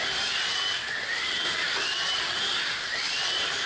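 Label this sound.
slot car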